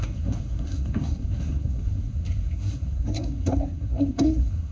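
Screwdriver tightening the screws that hold an oil separator can to its mounting bracket: faint, irregular small clicks and scrapes of the tool turning, with a few louder clicks in the second half.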